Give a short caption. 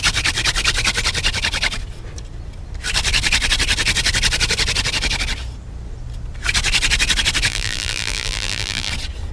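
Wooden hand-drill spindle spun hard between the palms into a smoking wooden hearth board, a rapid rhythmic wood-on-wood rubbing squeak.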